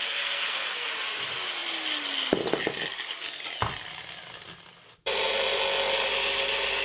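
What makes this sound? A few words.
grinder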